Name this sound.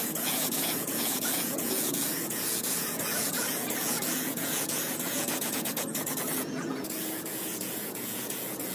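spray gun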